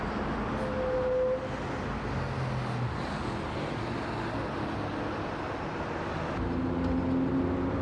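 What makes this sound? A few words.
road traffic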